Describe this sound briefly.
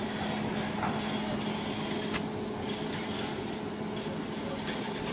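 Tracked hydraulic excavator running under load as its bucket pushes a huge quarry stone block onto a dump truck's steel bed: a steady engine hum under a high grinding noise that swells and fades, with a few sharp knocks.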